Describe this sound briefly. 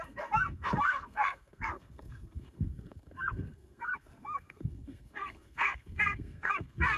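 A herding dog barking repeatedly at cattle, in quick runs of short barks with two brief pauses.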